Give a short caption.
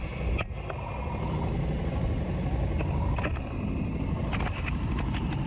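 Motorcycle engine running at low street speed, heard from on the bike.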